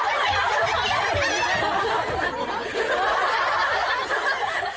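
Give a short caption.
Studio audience laughing.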